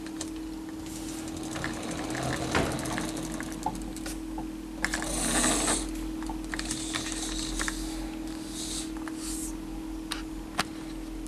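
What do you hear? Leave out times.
Light clicks, taps and short rattles of a plastic toy tractor being handled and moved across a tabletop, over a faint steady hum.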